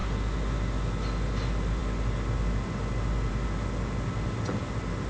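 Steady low hum with an even hiss over it, background room or equipment noise.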